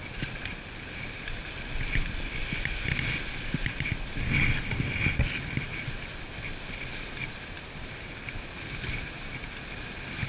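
Wooden dog sled gliding over the snow trail behind the team: steady hiss of the runners with scattered clicks and knocks from the sled, a few bunched in the middle.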